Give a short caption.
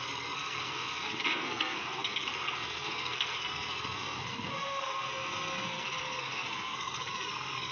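Side-loading garbage truck running while its automated arm lifts and empties wheelie bins, with a few sharp knocks from the bins and arm.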